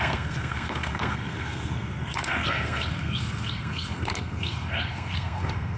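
A bird calling a quick series of short, high chirps, about three a second, over a steady low outdoor rumble, with two sharp clicks partway through.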